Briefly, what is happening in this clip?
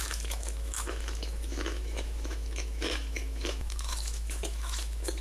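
A person biting and chewing fried chicken fingers, toasted bread and crinkle-cut fries.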